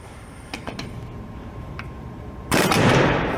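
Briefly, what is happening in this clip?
Impact wrench hammering in several bursts, each fading off after it lets go.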